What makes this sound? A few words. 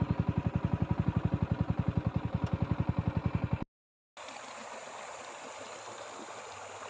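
motorcycle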